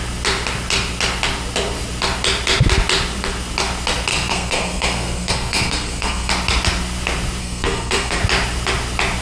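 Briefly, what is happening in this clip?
Chalk writing on a chalkboard.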